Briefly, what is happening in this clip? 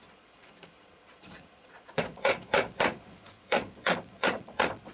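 Mallet tapping the outer cover of a BSA three-speed motorcycle gearbox to seat it: a few light knocks.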